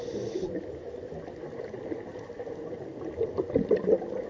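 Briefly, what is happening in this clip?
Scuba diver breathing through a regulator underwater. Long bubbling exhalations alternate with short hissing inhales.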